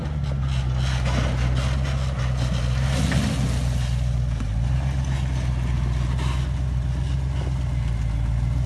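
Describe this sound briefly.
Rock buggy engine running at a steady low speed.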